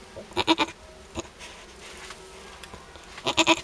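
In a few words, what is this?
goat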